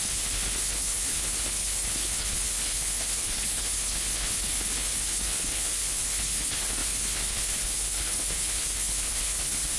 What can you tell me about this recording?
This is just static noise. Recorded from radio station web stream that has not started it's program yet, but the stream is up. Normalized to about -10 dB with audacity.